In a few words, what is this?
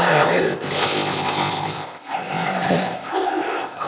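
tiger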